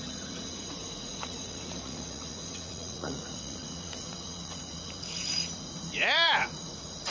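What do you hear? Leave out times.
Crickets and other night insects chirring steadily.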